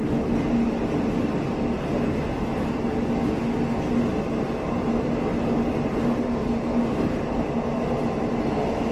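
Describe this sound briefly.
Electric train running steadily along the rails: a continuous rail rumble with a low steady hum.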